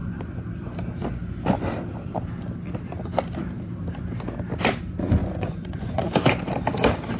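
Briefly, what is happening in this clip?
Hands opening a toy train's cardboard and plastic packaging.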